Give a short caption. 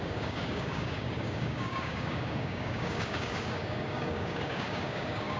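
Norfolk Southern freight cars rolling past at track side, wheels clacking and rumbling steadily over the rails.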